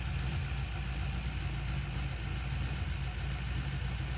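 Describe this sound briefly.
The Holden VK Commodore's 355 cubic inch stroker V8 idling steadily.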